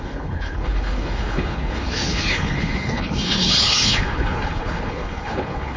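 A cat yowling twice over a steady low rumble: a wavering cry about two seconds in, then a louder, higher, shrieking one a second and a half later.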